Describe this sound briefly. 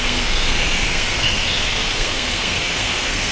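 Small forest birds singing on and off, short chirping phrases heard throughout, over a steady background hiss and a low steady hum.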